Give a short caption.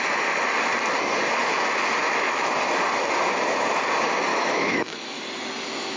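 TIG welding arc.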